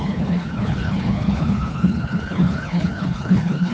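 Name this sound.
siren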